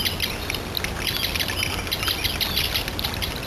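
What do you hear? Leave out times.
Woodland songbirds chirping and singing continuously, with occasional water splashing and trickling as a bird of prey bathes in a shallow stream pool.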